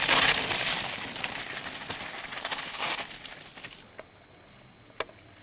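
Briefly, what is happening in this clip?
Mountain bike passing close on a rocky trail.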